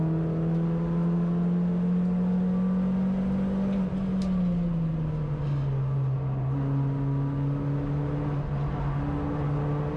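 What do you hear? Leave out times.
Racing Mini's engine running hard.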